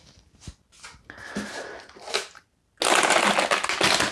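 Unpacking sounds: light rustling and small knocks of parts and packing in a cardboard box, then, from about three seconds in, loud plastic bag crinkling as wrapped parts are handled.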